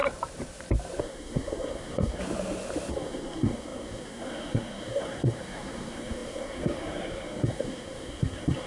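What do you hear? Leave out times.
Muffled underwater sound through an action camera's waterproof housing: scattered sharp knocks and clicks.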